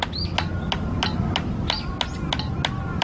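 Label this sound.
practice pad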